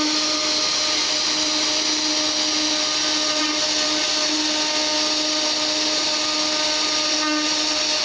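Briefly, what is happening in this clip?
A mini CNC router's 500 W spindle runs at a steady high whine while its D4 R1 bit finish-mills a carved wood relief.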